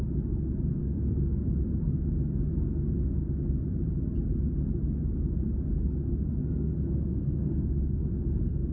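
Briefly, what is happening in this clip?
Steady cabin drone of a Boeing 737-800 in flight, its CFM56 jet engines and the airflow heard as a low, even rumble from a window seat.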